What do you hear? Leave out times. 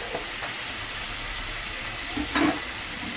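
Marinated chicken breasts sizzling in a nonstick grill pan over a low gas flame, a steady hiss that eases slightly over time.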